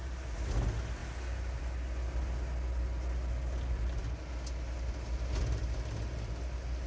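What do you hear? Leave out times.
Steady low drone of a truck's engine and road noise heard inside the cab while driving.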